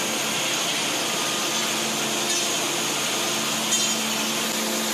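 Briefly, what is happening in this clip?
18-ton closed-die hydraulic forging hammer striking a hot workpiece.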